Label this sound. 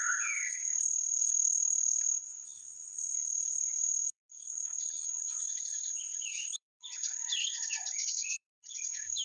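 birds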